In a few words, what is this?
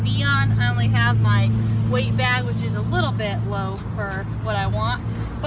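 vehicle engine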